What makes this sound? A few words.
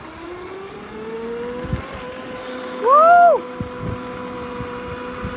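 electric scooter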